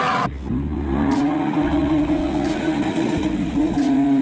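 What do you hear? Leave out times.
Drift cars sliding: engines held at high revs while tyres skid and squeal.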